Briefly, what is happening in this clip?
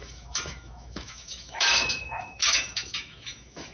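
Irregular metal knocks and clattering of scaffolding parts being handled, with a few longer stretches of scraping.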